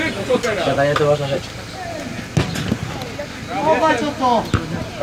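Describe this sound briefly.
Shouts from players and sideline on a football pitch, with a few sharp thuds of the ball being kicked.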